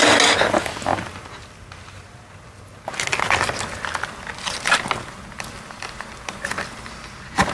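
Light crinkling and crackling of a clear plastic tub being handled and tipped out, with scattered irregular clicks, starting about two and a half seconds in.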